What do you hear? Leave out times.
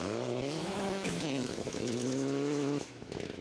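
Rally cars at full throttle on a gravel stage, their engines revving up and dropping back again and again through gear changes as they pass, over the hiss of tyres and thrown gravel.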